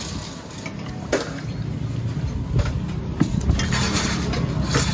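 Busy outdoor stall background: a steady low rumble with scattered sharp clicks of handling, and a rustling, splashy stretch near the end as a gloved hand works in a steel bowl of liquid.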